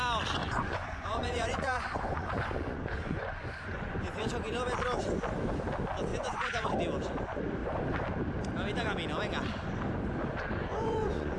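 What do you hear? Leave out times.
Loud, steady wind rumble buffeting the microphone of a camera on a road bike being ridden at speed.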